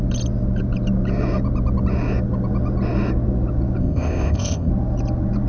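Barn owls calling softly to each other while preening: about six short, raspy calls roughly a second apart, with faint clicking between them, over a steady low hum.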